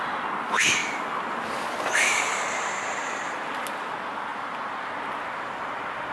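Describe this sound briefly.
Steady outdoor background noise with two short high-pitched animal calls.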